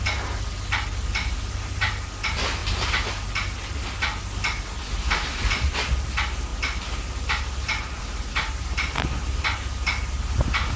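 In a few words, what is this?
clock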